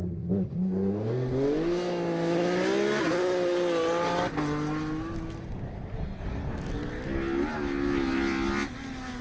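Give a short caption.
Rally cars at full attack, among them classic Ford Escort Mk2s: engines revving hard, the pitch climbing and dropping again and again through gear changes and lifts, over several passes. Tyres skid on a loose, gravelly corner.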